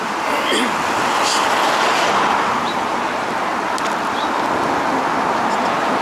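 Road traffic noise: a passing car's tyre and engine noise swells about one and a half seconds in and eases off, with a few faint ticks.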